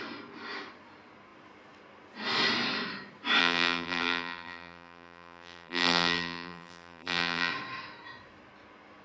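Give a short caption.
A woman breathing loudly and raggedly, gasping: two faint breaths.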